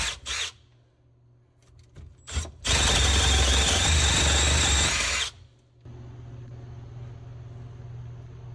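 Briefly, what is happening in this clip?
A drill spinning a PVC hub saver that reams the old pipe out of a PVC drain fitting's socket, the plastic squealing as it is cut.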